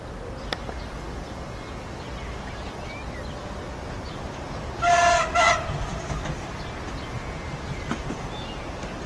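Horn of an approaching regional diesel multiple unit sounding twice about four and a half seconds in: a half-second blast and a short one right after, over a low background hum.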